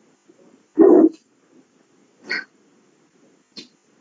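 A dog barks once, loud and short, about a second in, followed by a fainter, higher-pitched sound about a second and a half later.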